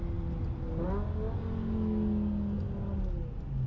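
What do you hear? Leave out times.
BMW E60 M5's S85 V10 engine pulling under acceleration, heard from inside the cabin.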